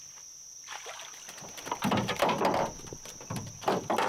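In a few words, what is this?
fish splashing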